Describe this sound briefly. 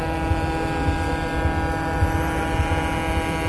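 A steady engine drone with many even overtones, over a rough low rumble.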